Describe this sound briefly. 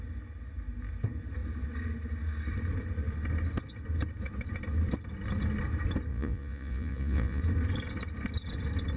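1988 Jeep Wrangler YJ crawling up a rocky trail, its engine running low under load with the level rising and falling, and a couple of sharp knocks as it goes over rock.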